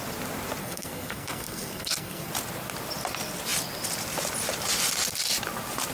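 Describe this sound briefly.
Fresh leaves and herbs rustling and crinkling as they are handled and pressed into a clay pot, in several short bouts with scattered small clicks between them.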